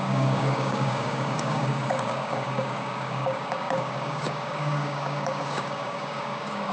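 Small, sharp clicks and taps of hand tools and parts during repair work on a OnePlus 8 phone, a handful spread irregularly over several seconds, over a low steady hum that drifts slowly in pitch.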